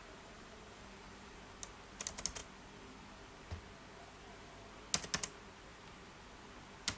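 Computer keyboard typing: scattered keystrokes in short groups of two to four clicks.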